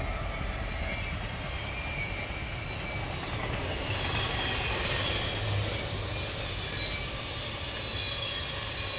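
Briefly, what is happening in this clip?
Union Pacific double-stack container train rolling past.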